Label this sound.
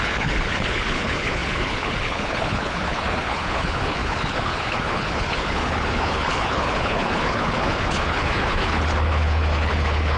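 ambient noise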